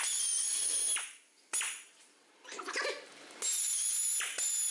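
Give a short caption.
Compressed-air blow gun blasting dust off a brake caliper and carrier.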